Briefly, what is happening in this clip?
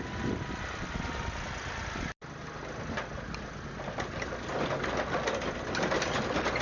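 Small Siromer (Jinma-built) diesel tractor engine running steadily, with a faint whine over its hum.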